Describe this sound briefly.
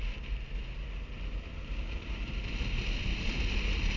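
Motorcycle being ridden, with wind buffeting the microphone over the running engine.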